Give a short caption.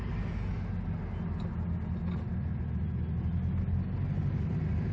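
A motor vehicle's engine running and revving.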